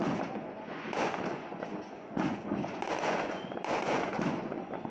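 Aerial fireworks bursting overhead: a string of sharp bangs about once a second over a continuous crackling din.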